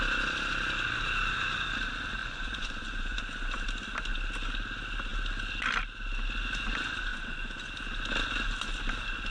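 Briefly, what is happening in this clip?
Enduro dirt bike engine running steadily as it rides a rocky forest trail.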